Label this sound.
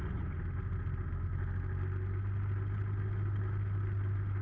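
aircraft engine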